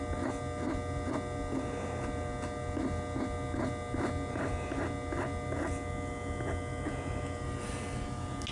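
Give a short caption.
Steady electrical mains hum with several faint constant tones.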